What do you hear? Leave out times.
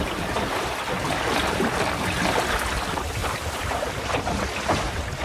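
Water washing along the hull of a small sailing dinghy under way, mixed with wind buffeting the microphone.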